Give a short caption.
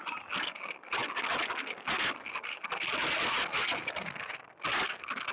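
Strong, gusty wind buffeting the microphone, loud and uneven, with brief drops in level between gusts.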